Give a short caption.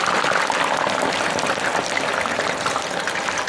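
Potatoes frying into fries in hot oil.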